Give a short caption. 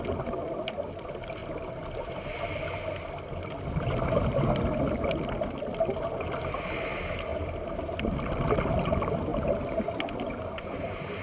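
Scuba diver breathing underwater through a regulator.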